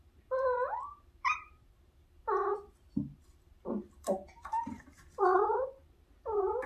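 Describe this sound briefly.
Domestic tuxedo cat meowing over and over in short calls that bend up and down in pitch, about a dozen in a row with brief gaps.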